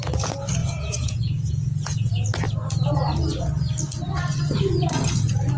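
A few sharp clicks and taps of a machete blade working a thin bamboo strip, the loudest about two and a half seconds in, over a low steady hum.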